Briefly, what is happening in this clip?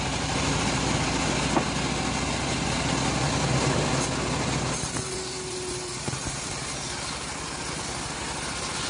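Homemade bandsaw mill running and sawing through a dried teak log: a steady machine drone with the blade cutting the wood as the log is fed along the table.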